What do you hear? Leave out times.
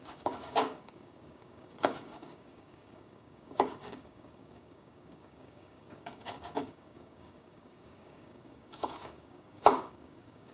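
Kitchen knife slicing a tomato, the blade knocking on the cutting board with each cut.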